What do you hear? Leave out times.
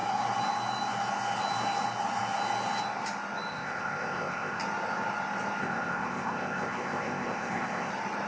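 Steam-driven Tesla (bladeless disc) turbine and its generator running steadily under load: a broad steam hiss with several steady whining tones.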